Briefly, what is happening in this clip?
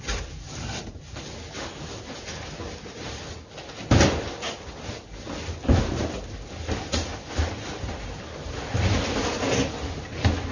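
Cardboard shipping box and its contents being dumped out and handled: rustling of cardboard and packing material with scattered knocks and thumps.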